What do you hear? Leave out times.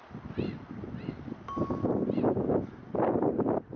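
Small birds chirping again and again.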